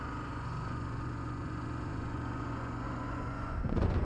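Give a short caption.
BMW R1150GS Adventure's boxer twin engine running under way, its note shifting as the bike slows and picks up again.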